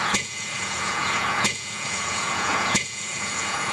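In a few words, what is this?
metronome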